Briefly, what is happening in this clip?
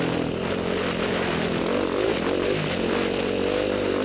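Dirt bike engine heard from on board, revving up and down again and again as the throttle is opened and closed along a dirt trail.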